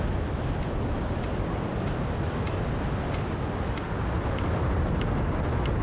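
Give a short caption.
Ocean surf washing in over a lava-rock shore as a steady rush, with wind on the microphone.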